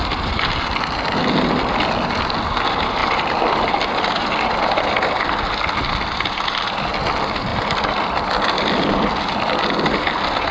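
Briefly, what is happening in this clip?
Bicycle tyres rolling over a gravel trail: a steady crunching hiss, with low wind rumble on the microphone.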